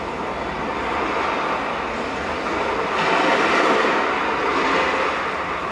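Recorded sound of sea surf played over a theatre's speakers: a steady rushing wash of noise with no tune, swelling louder a little past halfway.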